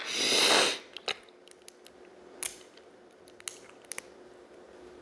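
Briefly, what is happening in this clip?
Small plastic LEGO bricks clicking and clattering as they are handled and pressed together, a scattering of sharp light clicks.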